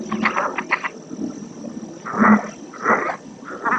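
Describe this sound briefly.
Ducks quacking now and then in short, separate calls.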